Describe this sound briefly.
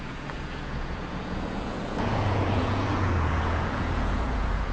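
A car driving past on the road.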